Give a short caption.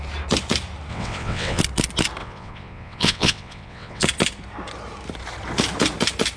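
Rapid gunfire from a black long gun.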